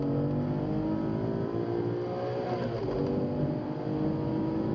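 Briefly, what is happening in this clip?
Audi S4 B5's 2.7 twin-turbo V6, heard from inside the cabin, pulling hard through the gears during a test run of a fresh ECU tune.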